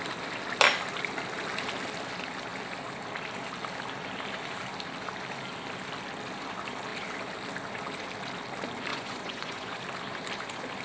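Chicken curry simmering in a wide pan, a steady bubbling hiss, with a wooden spatula stirring through it. A single sharp knock about half a second in.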